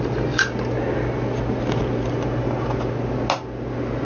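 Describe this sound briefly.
Scattered sharp clicks and light knocks from handling small parts of a homemade laser, over a steady low electrical hum.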